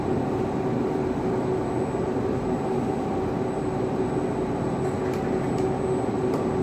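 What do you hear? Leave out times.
Steady machine hum with a constant mid-pitched drone and a faint high whine, broken only by a few faint ticks.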